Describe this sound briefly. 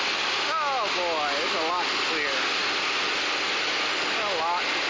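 Tractor engine running steadily.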